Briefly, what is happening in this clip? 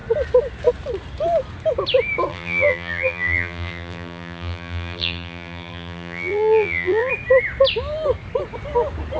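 Many short, quick calls from small animals or birds.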